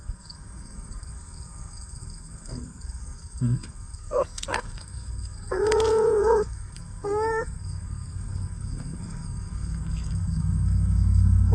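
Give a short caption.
Cats meowing: about seven short meows scattered through, some in close pairs.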